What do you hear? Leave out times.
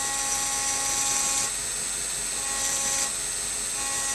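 High-speed rotary engraving drill grinding into an optical crystal perfume bottle: a steady high-pitched whine over a hiss.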